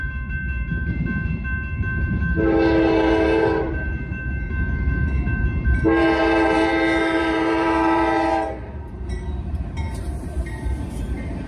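Locomotive air horn sounding the tail of a grade-crossing signal: a blast cutting off as the sound begins, a short blast about two seconds in, then a long blast of nearly three seconds. A low train rumble runs underneath.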